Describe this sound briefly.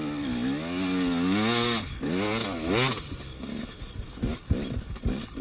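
KTM 300 EXC's single-cylinder two-stroke engine, ridden hard through sand: the revs climb and fall again and again as the throttle is opened and shut, with brief drops and a few short knocks along the way.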